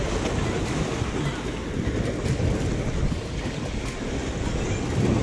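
Sea waves washing and churning against the rocks, with wind rumbling on the microphone.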